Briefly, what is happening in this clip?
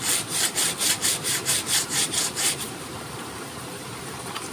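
Sandpaper worked by hand along a forest red gum didgeridoo, making rapid, even back-and-forth rasping strokes on the wood.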